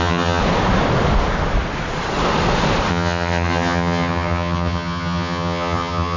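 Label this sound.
sea waves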